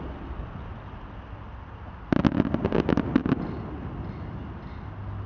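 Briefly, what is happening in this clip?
Aerial fireworks.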